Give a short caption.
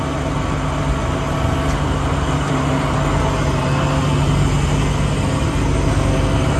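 Diesel engine of a 2012 International truck running steadily at idle.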